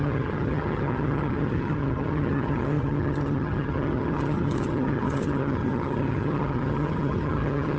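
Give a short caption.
A diesel locomotive drones steadily at idle while a Talgo passenger train approaches and passes at speed.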